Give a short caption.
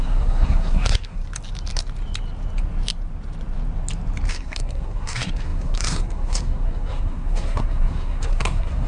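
Close-miked chewing of beef noodles and fresh raw greens, with many sharp, crisp crunching clicks running through it.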